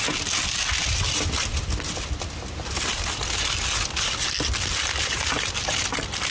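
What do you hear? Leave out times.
Aluminium foil being handled, folded and crumpled by hand into a wrapped bundle, a steady run of crinkles and small crackles.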